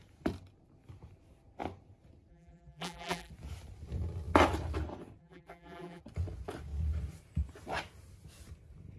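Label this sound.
plastic collar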